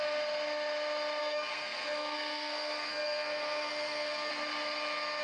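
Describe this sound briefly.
Wood CNC router's spindle running at steady speed with a constant whine, its bit carving a relief into a wooden board over a hiss of cutting.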